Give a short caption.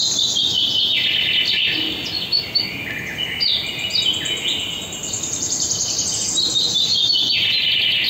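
Songbirds singing: a series of rapid trills that fall in pitch, one after another.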